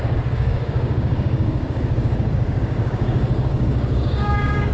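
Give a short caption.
Motorcycle engine running and accelerating through the gears in city traffic, its pitch rising several times.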